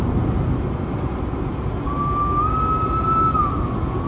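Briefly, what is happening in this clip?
Strong wind rumbling and buffeting on the microphone over a distant working railway.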